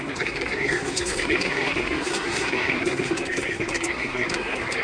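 Emperor penguin chicks in a huddle, many giving short, wavering high-pitched whistles that overlap continuously over a steady lower background of colony calls.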